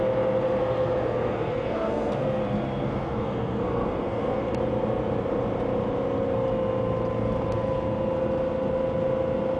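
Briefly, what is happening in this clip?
Jaguar X-Type driving on a wet road, heard from inside the cabin: a steady engine hum over tyre noise, its pitch gently rising and falling with speed.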